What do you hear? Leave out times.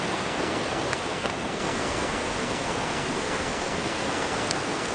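Steady rushing of a mountain valley stream, mixed with falling rain, an even hiss with a few faint ticks in it.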